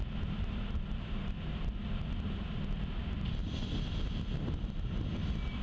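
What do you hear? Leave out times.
Trenitalia E655 electric locomotive slowly hauling a train of open freight wagons: a steady low hum with a regular pulsing and a deeper rumble.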